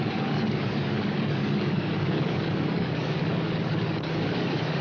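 Northrop P-61 Black Widow's right-hand Pratt & Whitney R-2800 radial engine running steadily, just after starting, with a loud, even drone.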